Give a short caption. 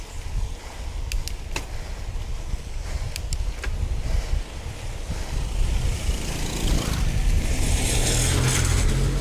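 Wind buffeting the camera microphone while riding a bicycle on a wet road: a steady low rumble with tyre noise.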